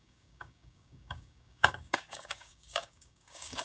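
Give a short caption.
Scattered light clicks and taps of a plastic camera flash speedlight and a small precision screwdriver being handled, with a few quick clusters of clicks, as the flash is turned and worked apart.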